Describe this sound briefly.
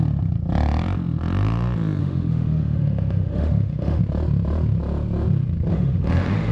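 300 cc ATV engine revving up and falling back again and again as the quad is ridden hard, with a few sharp knocks along the way.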